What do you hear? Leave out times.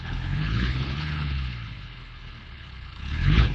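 Suzuki Vitara engine revving up and down as the 4x4 crawls over rocks in a creek bed.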